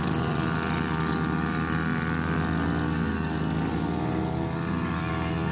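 Motorcycle engines running steadily close by, their pitch dipping and rising slightly a couple of times.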